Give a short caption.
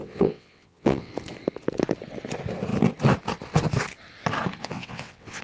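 Cardboard shipping box being handled and torn open by hand: a run of irregular rips, scrapes and knocks.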